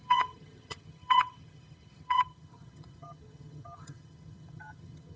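Three short high time pips, one a second, from the 1194 talking clock heard over a phone's speaker: the third stroke marks the announced time. Then four faint touch-tone keypad beeps as the number 1194 is dialed on the phone.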